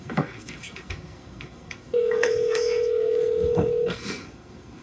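Telephone ringback tone on a smartphone speaker: a single steady ring about two seconds long, starting about two seconds in and cutting off cleanly. The call is ringing at the other end and has not been answered yet. A few faint taps come before it.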